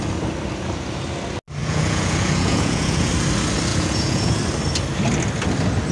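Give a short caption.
Steady road and engine noise from a moving Ford Ranger pickup, heard from inside the cabin.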